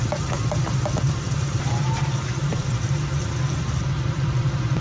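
Knife shredding cabbage on a cutting board in quick, even strokes, about five or six a second, stopping about a second in. A steady low hum with a light hiss follows.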